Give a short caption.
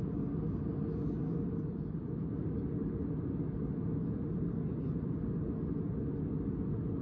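Steady low drone inside a jet airliner's cabin in flight: engine and airflow noise, even and unbroken.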